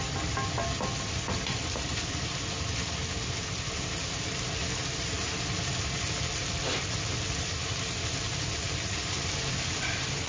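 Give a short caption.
Chicken pieces sizzling and frying in a nonstick wok as they are stirred with a wooden spatula, a steady frying hiss throughout.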